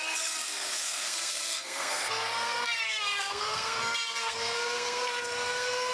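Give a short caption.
Handheld circular saw cutting through a wooden board, its motor whine wavering and dipping as the blade bites into the wood.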